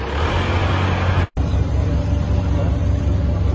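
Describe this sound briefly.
Steady, deep engine rumble of vehicles and heavy rescue machinery, with voices mixed in, over several clips cut together; the sound changes abruptly at each cut.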